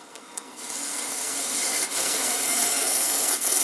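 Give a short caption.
A tool cutting and scraping wood in many quick, uneven strokes, making a dry rasping sound.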